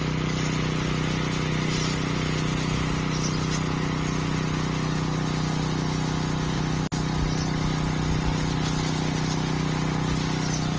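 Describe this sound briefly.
A power sprayer's motor-driven pump running with a steady hum while a fine water mist hisses out of the spray wand over garden plants.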